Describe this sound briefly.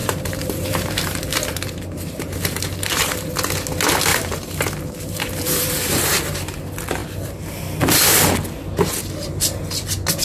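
Lumps of dried sand-and-cement mix crushed and crumbled between the fingers, crunching and crackling, with grit and small chunks falling onto a sheet.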